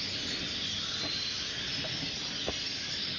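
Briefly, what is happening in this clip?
Steady, dense chirping and twittering of many small birds together.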